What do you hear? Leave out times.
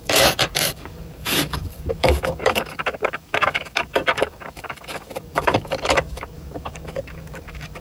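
Intermittent small taps, clicks and scrapes of a plastic computer fan being handled and fitted onto a thin MDF panel, with a few denser clusters of rattling handling noise.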